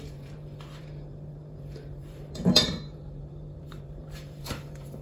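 Kitchen handling sounds: a spoon or other utensil knocks once against a dish about halfway through, with a few faint rustles around it, over a faint steady low hum.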